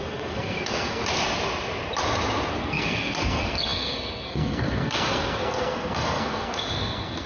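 Badminton rackets striking shuttlecocks in rallies on several courts: a steady stream of sharp cracks, often less than a second apart. Short high shoe squeaks on the court mats and a few heavy footfall thuds, the loudest about three and a half seconds in, are mixed in.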